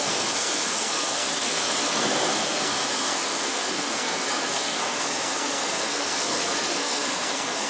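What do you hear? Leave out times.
CNC plasma torch cutting metal plate: a steady hiss from the plasma arc.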